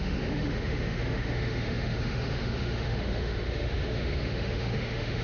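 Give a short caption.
City street traffic: passing and idling cars as a steady noise.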